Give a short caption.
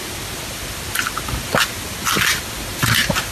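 Foil-and-plastic cat-food pouches crinkling in a string of short, irregular crackles as a cat picks through a basket of them.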